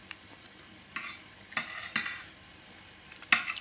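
Pencil strokes on drawing paper: a few short strokes in the second half, the loudest near the end.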